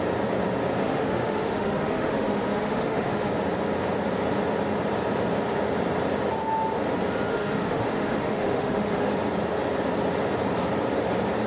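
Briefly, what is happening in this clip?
Steady, loud drone of ship's engine-room machinery.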